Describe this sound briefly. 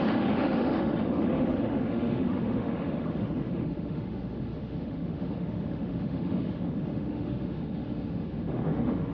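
Solid-fuel rocket motor of a Polaris missile at lift-off: a loud, continuous rushing noise that loses its higher part and slowly fades as the missile climbs away.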